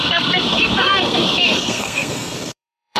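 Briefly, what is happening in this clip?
Scooter riding through city traffic: steady engine and road noise.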